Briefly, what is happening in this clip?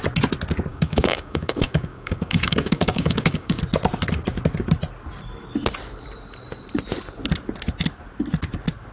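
Typing on a computer keyboard.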